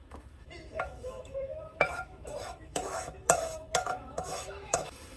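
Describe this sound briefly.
A wooden spatula scraping and knocking against a non-stick frying pan as food is stirred and scraped out of it, in a series of irregular knocks and scrapes, some with a brief metallic ring from the pan.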